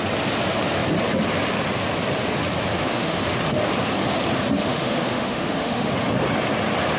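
Steady rushing of a fast-flowing stream tumbling over rocks, after a brief dropout at the very start.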